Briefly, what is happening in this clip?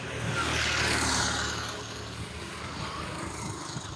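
A motor vehicle drives past close by.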